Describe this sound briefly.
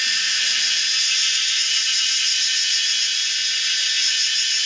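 Steady, shrill outdoor insect chorus, a dense high-pitched drone that holds the same level throughout without a break.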